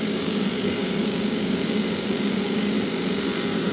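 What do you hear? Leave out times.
Electric arc welding: a steady, loud hiss of the welding arc with a low hum underneath.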